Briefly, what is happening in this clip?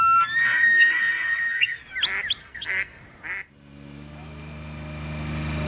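Birds calling.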